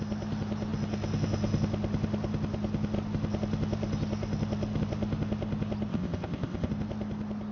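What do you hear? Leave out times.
Tandem-rotor helicopter lifting off and climbing.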